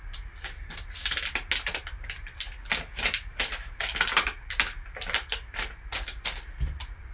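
Black foil pack wrapper crinkling and crackling as it is torn open and crumpled by gloved hands, a dense run of irregular short crackles that thins out toward the end.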